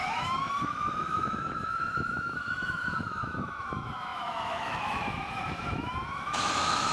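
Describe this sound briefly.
Emergency vehicle sirens of fire engines and an ambulance responding: repeated wails that rise quickly and fall slowly, one siren giving way suddenly to another several times.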